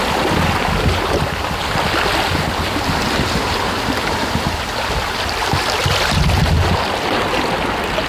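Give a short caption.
Small sea waves washing over a pebbly shore, with wind buffeting the microphone.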